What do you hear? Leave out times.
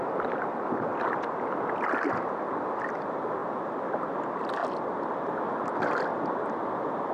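Kayak on the open ocean: a steady rush of water with a few splashes of a paddle dipping in.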